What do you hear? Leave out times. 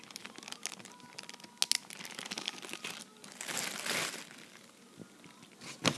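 Plastic bag and candy wrappers crinkling as they are handled.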